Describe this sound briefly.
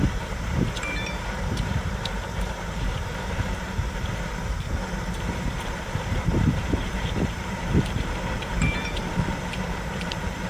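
Steady wind noise on the microphone, with short wet clicks and thumps of someone biting, chewing and sucking on a whole cooked octopus.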